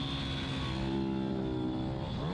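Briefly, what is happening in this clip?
Pit bike engine at racing revs, heard from on board the bike.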